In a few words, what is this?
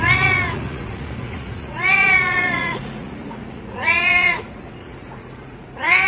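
cat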